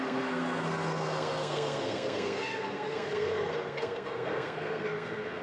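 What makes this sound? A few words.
vehicle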